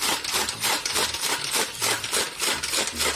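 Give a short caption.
Bullock-driven gear toka chaff cutter chopping green fodder.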